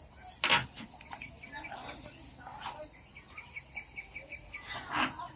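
Birds calling in series of short, repeated chirps over a steady high-pitched insect chorus. There is a sharp knock about half a second in.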